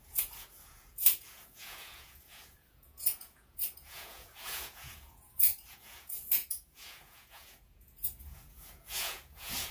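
Grooming scissors snipping the long hair on a dog's leg: about a dozen sharp snips at irregular intervals, with softer rustling of fur between them.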